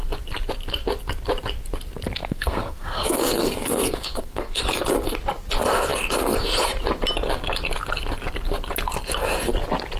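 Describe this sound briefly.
Close-up eating sounds of a person slurping and chewing noodles and meat from a spicy hotpot broth. The wet mouth noises and crunchy bites come in irregular bursts.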